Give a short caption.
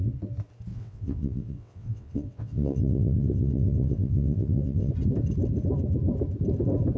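Thin, flexible round chopping board shaken back and forth by hand as a wobble board, giving a rapid low wibbly-wobbly wub-wub. It comes in three short bouts.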